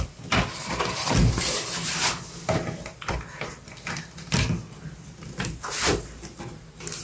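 Hands fitting a replacement laptop LCD panel into the lid: about six soft knocks of plastic and panel at irregular intervals, with light rubbing between them.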